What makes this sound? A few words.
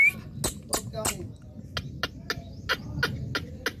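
whistle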